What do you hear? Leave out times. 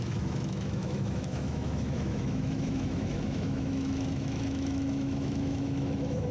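City bus diesel engine, a Cummins ISBe, heard from inside the passenger cabin as the bus pulls away from a stop and gathers speed. A faint whine rises in pitch as it accelerates, under a steady low rumble.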